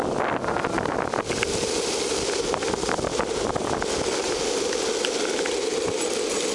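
Longboard wheels rolling steadily over pavement at speed: a continuous rolling noise with scattered small clicks and rattles.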